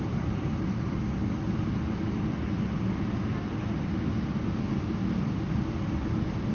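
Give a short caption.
Steady low cabin rumble of a Boeing 777-300ER taxiing, heard from inside the cabin over the wing. Its GE90-115B turbofans are at idle taxi thrust.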